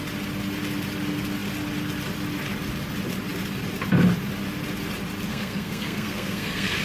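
Blini frying in a pan on a gas stove: a steady hum under a faint sizzle, a single knock about halfway through, and a louder sizzle near the end as the pan is tipped and batter goes in.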